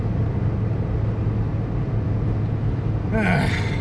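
Steady engine and tyre noise inside a car's cabin on the highway, a low hum. Near the end a man makes a brief vocal sound.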